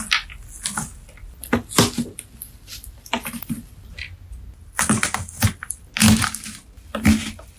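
Wax-coated melamine sponge layers, soaked in slime, cracking and crunching as a knife is pushed down through the stack: a run of sharp, irregular crisp cracks, some in quick clusters. Recorded on a phone's built-in microphone.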